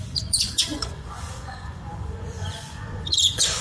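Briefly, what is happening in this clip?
Infant rhesus macaque giving short, high-pitched squeaks as its mother pulls food from its mouth, in two quick clusters.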